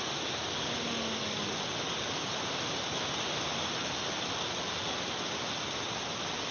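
Steady rushing hiss of Shiraito Falls, many thin streams of water pouring down a wide rock face.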